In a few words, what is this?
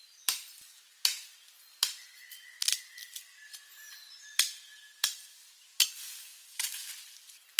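knocks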